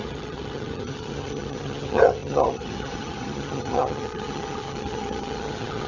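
A dog barks three times, twice in quick succession about two seconds in and once more about a second later, over a steady hum.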